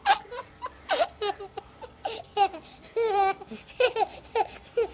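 High baby-like giggling and babbling in many short bursts with brief gaps between them.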